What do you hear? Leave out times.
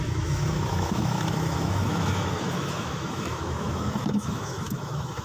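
Steady low rumble of a motor vehicle engine running.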